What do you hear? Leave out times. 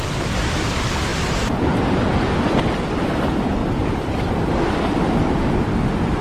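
Strong ocean surf: large waves breaking and rushing over the rocky shore at low tide, with wind buffeting the microphone.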